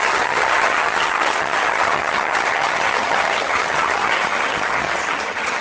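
A large audience applauding, the clapping slowly dying down.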